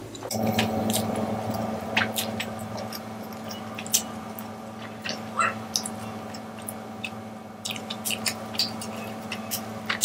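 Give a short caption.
Close-up eating sounds of a person chewing a mouthful of chicken biryani.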